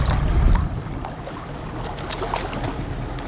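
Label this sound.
outboard motor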